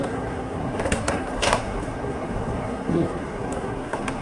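Ice cubes dropped into glasses of thick jamun sharbat: a few short clicks a little over a second in, the last the loudest, over a faint steady hiss.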